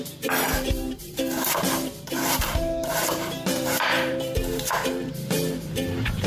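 Cleaver-style kitchen knife chopping a red onion on a wooden cutting board: irregular sharp knocks of the blade against the board.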